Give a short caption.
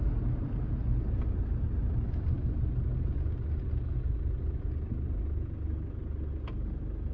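Mitsubishi Delica Space Gear's 4M40 2.8-litre four-cylinder turbo-diesel running under way, heard inside the cab as a steady low rumble mixed with road and tyre noise.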